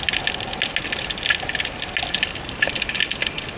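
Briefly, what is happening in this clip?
Underwater sound picked up by a GoPro in its waterproof housing: a steady, dense crackle of tiny clicks, with a few sharper, louder clicks scattered through.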